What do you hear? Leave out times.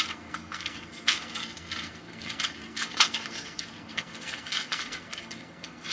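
Magnetic shape-shifting fidget cube being twisted and refolded by hand: irregular small clicks and clacks as its magnetic blocks snap together and pull apart.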